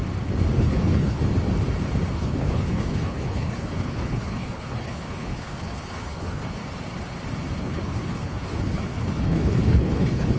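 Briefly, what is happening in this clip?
Low, steady rumble of a Boeing KC-46 tanker's two turbofan engines as the jet flies off in the distance.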